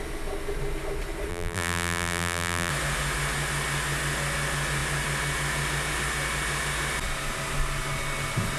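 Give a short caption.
Elegoo Neptune 4 Pro 3D printer running a print: a steady mechanical whir from its cooling fans, with the hum and whine of its stepper motors as the print head moves.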